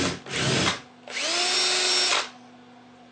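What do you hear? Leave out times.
Electric drill drilling holes.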